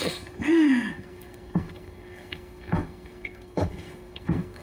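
A spoon stirring melting marshmallows in a small pot, knocking against the pot four times, about once a second. A short falling tone sounds about a second in.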